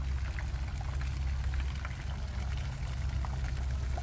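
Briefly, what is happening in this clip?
Fountain water jets splashing and pouring into a stone basin, with a steady low rumble underneath.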